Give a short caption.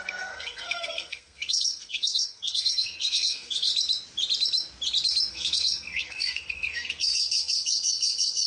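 Long-tailed shrike (cendet) singing. It starts with a string of short, separate high phrases.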